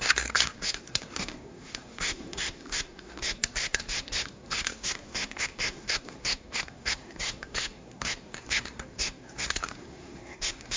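Aerosol anti-seize spray can hissing in short, quick bursts, about three a second, with a short break near the end.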